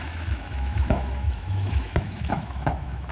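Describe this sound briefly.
Aerial fireworks display.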